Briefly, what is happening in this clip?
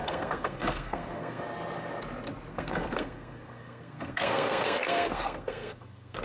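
HP printer working through a print job: whirring mixed with mechanical clicks and clacks.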